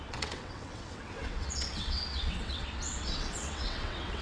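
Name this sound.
bird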